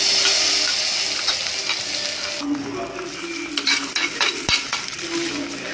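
Hot ghee with fried cashews tipped into moong dal payasam, sizzling loudly for about three seconds, then a spoon clicking and knocking against the dish several times.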